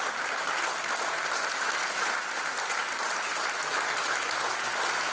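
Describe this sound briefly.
Audience and orchestra applauding steadily after a piano concerto.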